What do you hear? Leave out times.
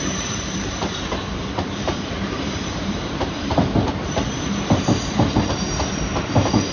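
A Southern Class 377 Electrostar electric multiple unit runs close past along the platform.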